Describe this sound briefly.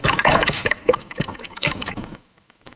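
Silicone spatula stirring a runny egg-white and condensed-milk mixture in a stainless steel bowl, scraping and clicking against the metal.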